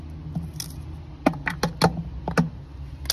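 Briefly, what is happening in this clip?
Knife cutting a raw onion held in the hand, in irregular crisp cuts, with the pieces dropping into a plastic bucket. A low steady rumble runs underneath.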